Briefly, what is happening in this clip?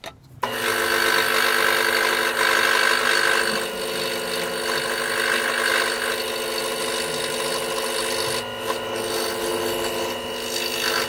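WEN scroll saw running steadily, its reciprocating blade cutting through a wooden board as it is fed by hand, a steady machine hum with the rasp of the blade in the wood.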